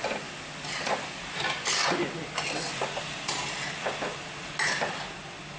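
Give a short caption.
A metal spoon stirring and scraping vegetables in a metal kadhai.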